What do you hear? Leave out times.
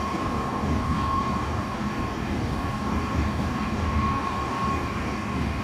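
Interior running noise of a Meitetsu 3100 series electric train at steady speed, with a steady high tone over the rumble.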